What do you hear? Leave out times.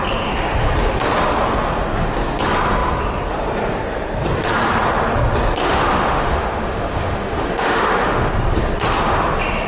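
Squash rally.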